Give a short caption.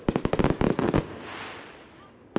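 Fireworks display.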